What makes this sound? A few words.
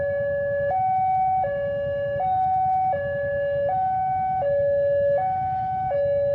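crossing alarm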